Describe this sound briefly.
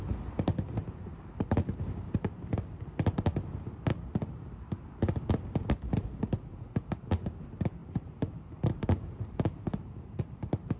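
Finale barrage of aerial firework shells bursting.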